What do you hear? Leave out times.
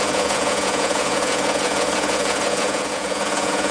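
Janome New Home 552 electric sewing machine running steadily, its needle stitching zigzag and decorative stitches through fabric, easing off briefly a few times.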